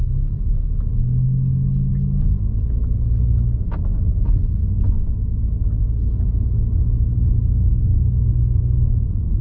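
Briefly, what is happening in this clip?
Car driving, with a steady low rumble of engine and road noise from inside the cabin; the engine note shifts a few times.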